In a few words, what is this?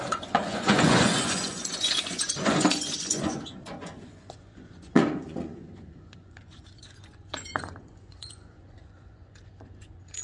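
scrap metal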